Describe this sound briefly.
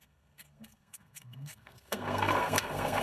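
Small taps and handling noises as a steel ruler is laid on a wooden spoon blank.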